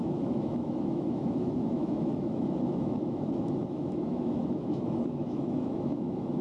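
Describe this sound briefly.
Steady low roar of jet engines and rushing airflow, heard from inside an airliner cabin in flight.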